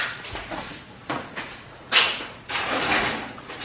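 A handful of knocks and scrapes as a plywood cutout and a metal box fan body are handled and set on a table saw top, the loudest about two seconds in.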